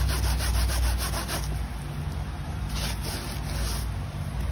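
A wet cleaning wipe scrubbed rapidly back and forth along a sneaker's rubber sole edge: a quick run of rubbing strokes that stops about one and a half seconds in, then a shorter burst of strokes about three seconds in.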